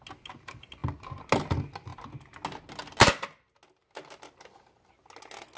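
Hard plastic Buzz Lightyear toy handled right at the microphone: irregular clicks and rattles of plastic, with one loud knock about two and a half seconds in.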